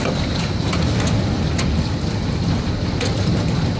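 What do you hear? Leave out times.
Severe thunderstorm of wind-driven rain and hail: a steady rush with a low wind rumble, broken by scattered sharp ticks of hailstones striking close by, about ten of them.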